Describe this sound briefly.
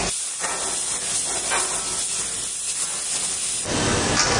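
Loud hiss of compressed air or gas from a tube laser cutting machine with automatic loading. It starts suddenly.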